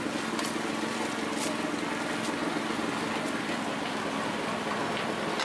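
A small engine running steadily, with a few faint clicks over it.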